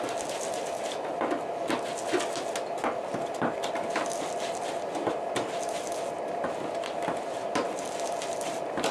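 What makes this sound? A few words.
ink blending tool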